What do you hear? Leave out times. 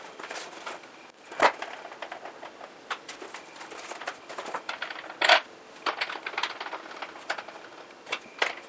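Hands handling foam model-airplane parts, servo wiring and plastic parts bags on a table: irregular clicks, taps and rustling, with a few sharper knocks.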